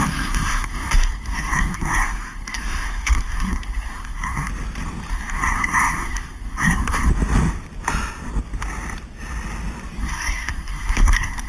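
Ice axe picks striking into waterfall ice: about seven sharp strikes at irregular intervals, with softer scraping and rustling between them.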